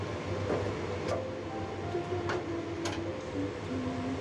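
Wooden spatula stir-frying snow peas and baby squid in a stainless steel wok, the food sizzling steadily, with about four sharp knocks of the spatula against the wok in the first three seconds.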